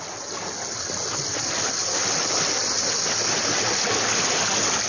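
River water rushing through a gap in a low stone weir between boulders, a steady hiss-like rush. It swells over the first couple of seconds and eases off near the end.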